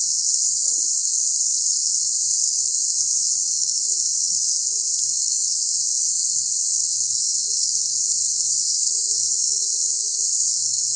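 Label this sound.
crickets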